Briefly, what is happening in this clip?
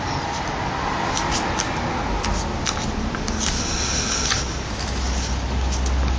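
Paper strip being folded and creased by hand: scattered sharp crinkles and taps as the folds are pressed.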